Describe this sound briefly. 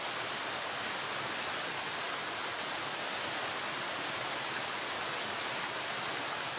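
Waterfall cascading over rock ledges: a steady, unbroken rush of pouring and splashing water.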